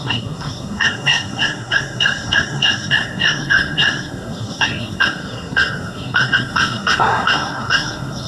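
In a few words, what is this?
turkey call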